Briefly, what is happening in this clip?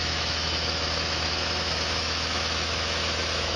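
Bandit stump grinder running with its cutter wheel grinding into a tree stump; the engine note rises and falls repeatedly as the wheel sweeps and takes load.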